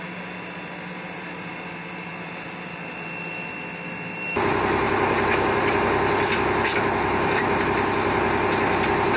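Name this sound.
crane engine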